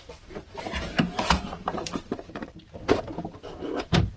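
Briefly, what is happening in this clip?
Irregular knocks, clicks and rustles of hand handling around a 3D printer and the shelf above it.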